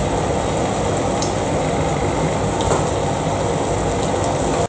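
Egg-soaked bread slices frying in hot oil in a frying pan: a steady, gentle sizzle with a couple of faint clicks. The sound drops out for a moment near the end.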